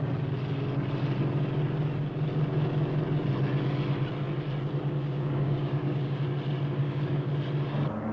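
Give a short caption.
Diesel tractor-trailer engine running steadily, a deep drone from the cab under way.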